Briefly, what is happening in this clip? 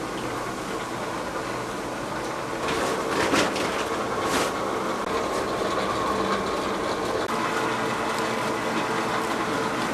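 Commercial planetary stand mixer running, its wire whisk beating sponge-cake batter in a stainless steel bowl with a steady motor hum and whir.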